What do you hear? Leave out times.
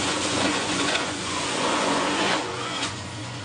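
Breville juicer running on its low setting, its spinning blade shredding a vegetable pushed down the chute with the plunger.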